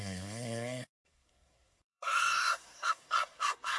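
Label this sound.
snoring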